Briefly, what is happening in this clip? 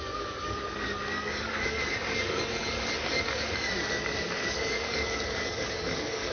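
Electric motor and gearbox of a radio-controlled model dump truck whining steadily as it crawls through mud and shallow water, the pitch drifting slightly with its speed.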